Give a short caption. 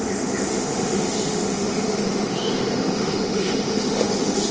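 Steady outdoor forest ambience: a constant hiss with a high insect drone, and a few faint short chirps scattered through it.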